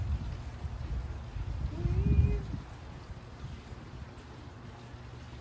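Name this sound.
ambient noise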